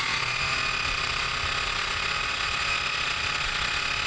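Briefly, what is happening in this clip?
IAME two-stroke kart engine heard from the onboard seat.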